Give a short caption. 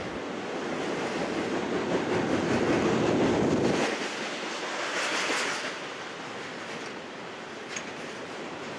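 Double-stack intermodal freight cars of a CN train rolling past: a steady rumble and clatter of steel wheels on the rails.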